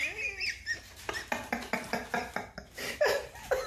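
A kitten's claws and paws clicking and tapping on a hardwood floor, about four sharp taps a second, as it scrambles and bats at a dangling shoelace. A short wavering cry is heard at the start.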